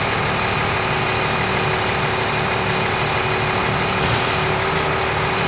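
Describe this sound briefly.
Diesel engine of a Mack off-road truck running steadily, driving the hydraulics that fold a Schwing concrete pump boom.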